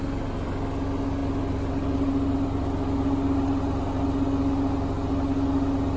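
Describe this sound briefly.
Hoover AXI front-loading washing machine in its 1600 rpm final spin: the drum and motor give a steady, loud whine that pulses gently and regularly over a low hum.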